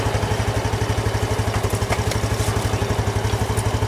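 A small engine idling steadily, an even low throbbing pulse, with a faint clink about four seconds in.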